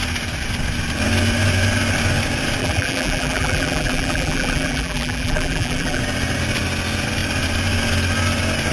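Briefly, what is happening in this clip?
ATV engine running while riding a rough dirt trail, its low note swelling and easing off in stretches with the throttle, over a steady rush of wind and ground noise with occasional jolts.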